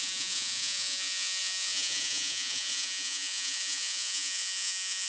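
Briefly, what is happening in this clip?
Angle grinder with a felt buffing pad running steadily, polishing a steel knife blade coated in blue polishing compound.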